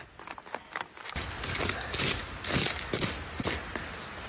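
Gear being handled: a handful of sharp rustles and clicks, mostly in the second half, over a low steady background that comes in about a second in.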